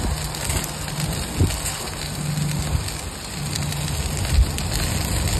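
Skewered chicken wings sizzling over hot lump charcoal on a grill: a steady soft hiss with a few faint crackles and pops.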